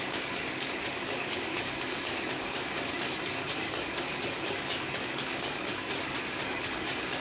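Gold leaf booklet-making machine running, with a rapid, even clicking over a steady mechanical hum.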